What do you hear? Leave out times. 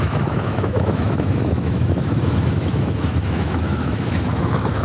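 Heavy wind buffeting the microphone of a phone carried on a moving two-wheeler, with the bike's engine running steadily underneath.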